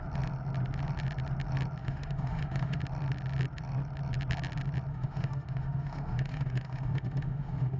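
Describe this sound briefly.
Wind rushing over the microphone of a bicycle-mounted action camera while riding, heard as a steady, loud low roar mixed with tyre-on-tarmac road noise.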